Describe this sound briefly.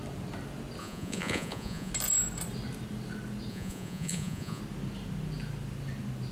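Small clicks and clinks of metal tools and battery parts being handled and set down on a tile floor.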